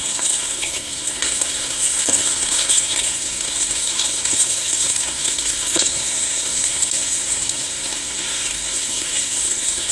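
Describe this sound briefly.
Breadcrumb-coated jackfruit cutlets shallow-frying in oil in a pan: a steady sizzle with frequent small pops and crackles.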